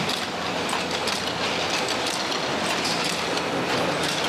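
Bottling line machinery running with a steady mechanical din and dense, irregular clicks and clinks of glass bottles and the cap-sealing machine.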